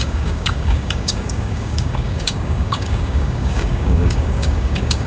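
Eating sounds: people chewing and picking at grilled fish with chopsticks, giving a few scattered sharp clicks a second over a low steady rumble.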